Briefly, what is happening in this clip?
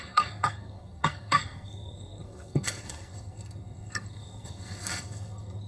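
A hatchet chopping into a knotty Osage orange axe-handle blank stood on a stump, roughing out the handle's shape.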